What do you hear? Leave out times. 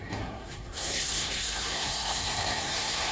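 Tap water running into a terracotta clay bowl. After a few light knocks.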